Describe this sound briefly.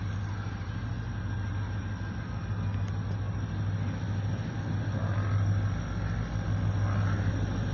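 Pakistan Railways diesel locomotive hauling a passenger train as it approaches, its low engine rumble growing steadily louder.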